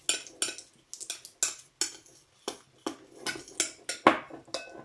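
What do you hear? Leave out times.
Metal teaspoon clinking and scraping against a white ceramic bowl in irregular strokes while stirring clear glue and slime activator together.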